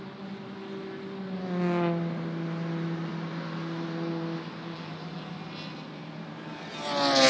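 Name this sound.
race car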